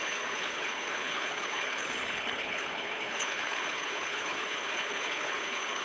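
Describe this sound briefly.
A few sharp metal clicks of wrenches on a collet nut.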